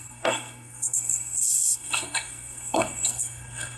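Handling noise: a few scattered knocks and taps and a brief rustle as equipment is moved about, over a steady low electrical hum.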